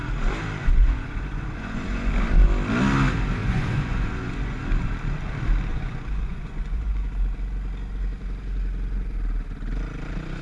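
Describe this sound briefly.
Dirt bike engine riding a rough trail, rising in pitch as the throttle opens early on.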